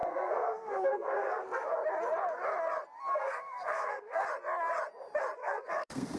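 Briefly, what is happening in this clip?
A yard of harnessed sled dogs barking, yipping and howling all together in a loud, excited chorus while being hitched up for a run.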